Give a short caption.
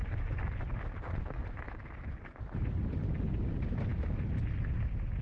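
Wind buffeting the microphone as a mountain bike rides along, with the bike rattling and ticking over the trail.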